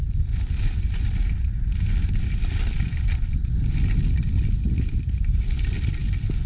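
Skis sliding over packed snow at speed, a hissing scrape that swells and fades several times as the skis turn, over a steady low rumble of wind on the microphone.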